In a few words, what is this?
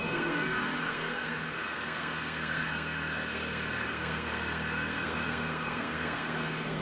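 CNC mill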